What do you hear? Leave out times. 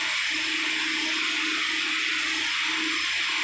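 Steady loud rushing noise of running ice plant machinery, with a low hum that keeps fading in and out.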